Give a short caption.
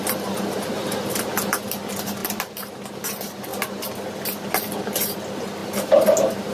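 Stainless steel forks clinking and scraping on stainless steel plates in quick irregular ticks as two people twirl and eat chow mein noodles, with mouth noises of eating in between. A steady low hum runs underneath.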